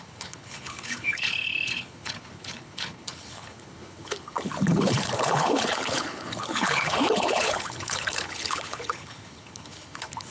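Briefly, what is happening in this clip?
Birds calling around a lake shore: short, high chirping calls and quick trilled runs of notes, repeated at intervals, with scattered light clicks.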